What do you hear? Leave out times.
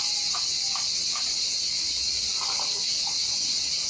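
Steady high insect buzzing, with a few faint light ticks from wire being handled at the table.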